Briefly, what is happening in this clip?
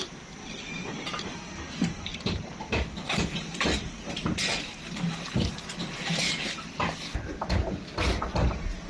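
Clay pottery knocking and clinking as hands work with a small clay pot and a terracotta bowl of raw chicken and spice.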